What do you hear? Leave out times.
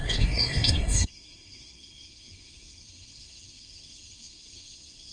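Small birds chirping in quick rising and falling calls over a loud low rumble.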